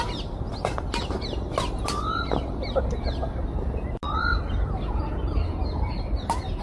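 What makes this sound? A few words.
badminton racket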